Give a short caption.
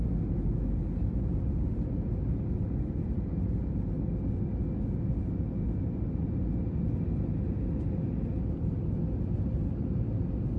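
Airbus A320 cabin noise in flight: a loud, steady rumble of engines and rushing air.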